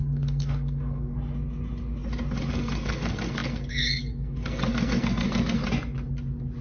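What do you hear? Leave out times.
Juki industrial sewing machine running a basting seam through vinyl in several short runs of rapid, even stitching with pauses between them.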